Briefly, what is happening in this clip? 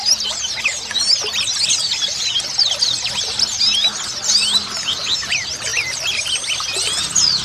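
A dense chorus of many white-eyes (pleci) twittering together, with short, quick, falling chirps overlapping without pause, over a steady trickle of running water.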